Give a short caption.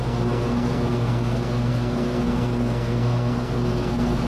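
Petrol lawn mower engine running steadily while mowing.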